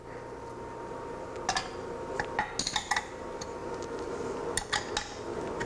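Box wrench clinking on a small-block Chevy's intake manifold bolts as they are tightened a little at a time in a center-out pattern: a scatter of sharp metallic clinks, several in quick succession about one and a half to two and a half seconds in.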